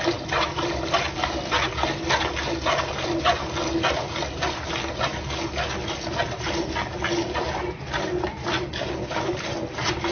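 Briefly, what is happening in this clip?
A cow being hand-milked: quick repeated squirts of milk from the teats streaming into a bucket, one jet after another at a steady rhythm.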